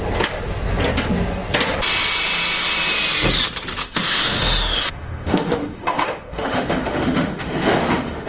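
Cordless drill running a carbide hole cutter through a sheet-steel electrical box: a loud, high-pitched grinding screech for about three seconds, starting about one and a half seconds in and cutting off suddenly. Knocks and clatter of hand work come before and after it.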